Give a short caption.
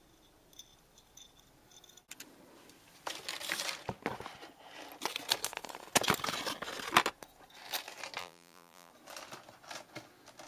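A few faint clicks.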